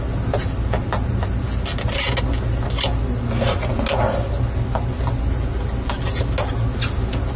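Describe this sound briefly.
Soldering iron tip working on a circuit board's solder joints while a control is desoldered: scattered faint clicks and short scrapes over a low steady hum.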